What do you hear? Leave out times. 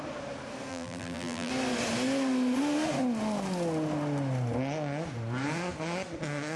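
Rally car engines at full throttle, revving up and dropping back repeatedly through gear changes as the cars pass.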